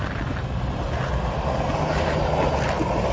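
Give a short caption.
Toyota Land Cruiser Prado SUV driving on a frozen lake.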